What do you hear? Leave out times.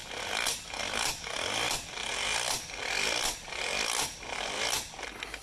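12V cordless electric impact wrench with a deep socket tightening a wheel lug nut. A short whir as the nut runs down the stud.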